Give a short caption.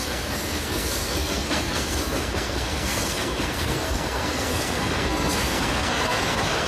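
Freight train tank cars rolling past on the main line: a steady rumble of steel wheels on rail with light clicking.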